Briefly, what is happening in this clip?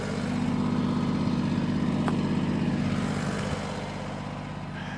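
Kubota BX23S sub-compact tractor's three-cylinder diesel idling steadily, its hum swelling slightly at times.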